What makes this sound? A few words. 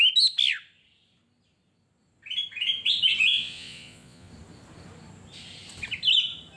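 bulbul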